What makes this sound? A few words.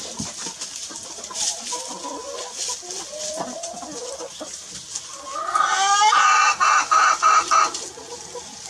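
chicken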